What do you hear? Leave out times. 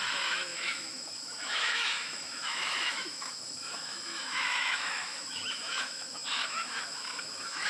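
A flock of macaws at a clay lick calling.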